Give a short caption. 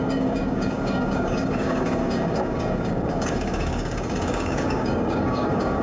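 Diesel-hauled passenger train rolling past at close range.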